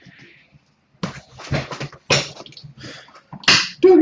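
Cardboard trading-card hobby box and packs being handled and opened by hand: irregular rustling and scraping begins about a second in, with two sharper, louder rips, one near the middle and one just before the end.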